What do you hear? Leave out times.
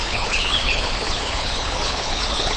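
Songbirds chirping and calling in scattered bursts over the steady rush of a distant waterfall.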